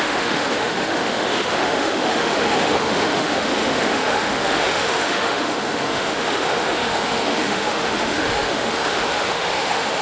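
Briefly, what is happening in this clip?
Model RC jet turbine running.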